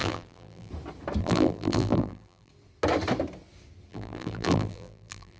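Plastic covers being pried off the slotted cable ducts of an electrical control panel: several short plastic snaps and scrapes with quiet gaps between.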